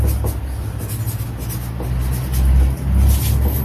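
A marker pen writing on a paper pattern piece: a run of short scratching strokes as the tip forms letters, over a steady low hum.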